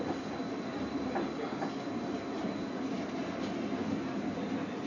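Stadler Variotram light-rail tram heard from inside the passenger car while running: a steady rumble of wheels on rail with a few faint clicks and a thin steady high tone.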